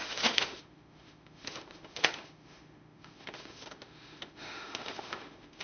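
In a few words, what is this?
paper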